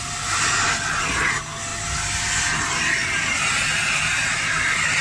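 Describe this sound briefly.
Kärcher spray-extraction carpet cleaner running, its vacuum motor giving a steady hiss with a faint whine as the hand nozzle sucks water and dirt out of car floor carpet.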